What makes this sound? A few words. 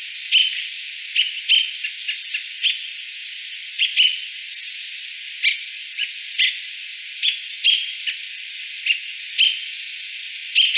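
American robin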